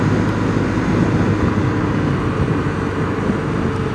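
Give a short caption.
Car being driven at steady speed: a steady engine hum with road and tyre noise.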